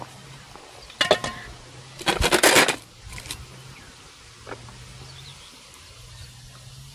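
Tableware being handled: a short clatter about a second in, then a louder, quick run of clinks about two and a half seconds in, followed by a few faint ticks.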